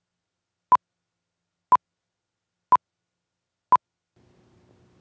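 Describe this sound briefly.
Countdown-leader beeps.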